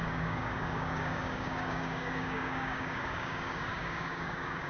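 Road traffic at an intersection: cars passing close by, with a steady engine hum that fades after about three seconds.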